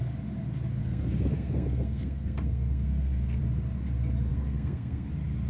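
Steady low drone of the search-and-rescue ship's engines heard from the open deck while under way, over a haze of wind and water noise, with a few brief clicks about one and a half seconds in.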